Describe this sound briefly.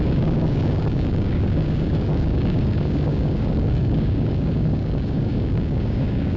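Boeing 777 jet engines at takeoff thrust, heard from inside the passenger cabin as a loud, deep, steady roar through the takeoff roll and lift-off.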